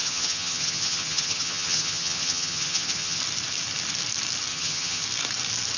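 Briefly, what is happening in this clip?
Lamb chops frying in a cast-iron skillet: a steady high sizzle, with a few light knocks scattered through it.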